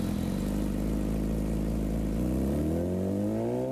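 A motorcycle engine running loudly at a steady speed, then revving up smoothly through the last second and a half.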